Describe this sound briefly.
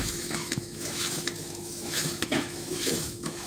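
Hands kneading and patting a soft, buttery dough on a countertop.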